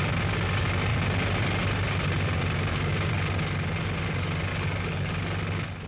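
Motorboat engine running steadily at a constant pitch, then cutting off abruptly about five and a half seconds in.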